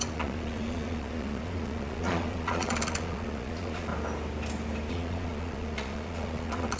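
Ratchet wrench clicking in three short bursts as a large nut on a combine's axle tie rod is tightened, over a steady low hum.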